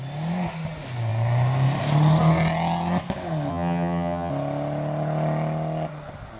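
Vauxhall Corsa VXR's turbocharged four-cylinder accelerating hard away, its exhaust note climbing through the revs and dropping at a gear change about half a second in and again at about three seconds, where the change comes with a sharp crack. Near the end the revs and level fall as it lifts off and fades into the distance.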